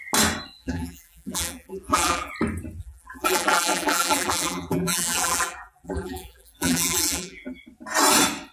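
Steel spoon scraping and knocking against a metal kadhai in short, irregular strokes, stirring diced bottle gourd into the spices.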